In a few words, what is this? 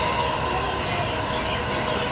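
bird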